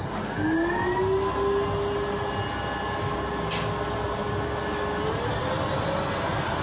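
Vacuum cleaner switched on, its motor whining up to speed over about a second and then running steadily. Its pitch rises slightly a little past halfway.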